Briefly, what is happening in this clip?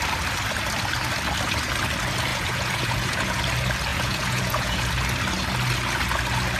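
Steady trickle of running water into a garden koi pond.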